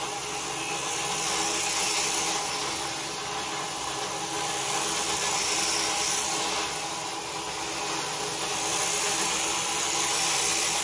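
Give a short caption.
Electric sheep shears running steadily, a motor hum with the hiss of the cutters going through the fleece.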